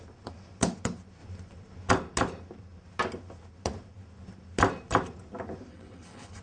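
Hands slapping and pressing bread dough on a wooden worktop while shaping a baguette: about nine sharp slaps, several in quick pairs, over the first five seconds or so.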